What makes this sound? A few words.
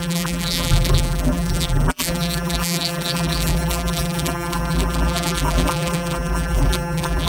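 knife cutting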